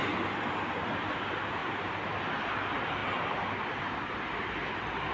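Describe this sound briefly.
Steady toll-road traffic noise: the rush of tyres and engines of a bus, cars and trucks passing below at speed.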